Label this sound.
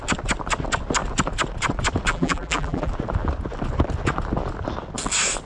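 horse hooves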